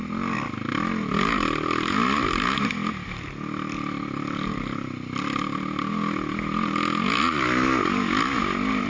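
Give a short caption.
Yamaha sport quad's engine revving up and down repeatedly while riding over sand, heard from the rider's helmet.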